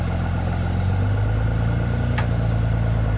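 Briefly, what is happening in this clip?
Homemade forwarder's engine running steadily while its hydraulic log crane works.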